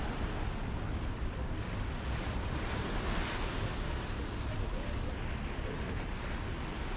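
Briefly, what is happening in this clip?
Steady rushing of wind and sea, with wind rumbling on the microphone.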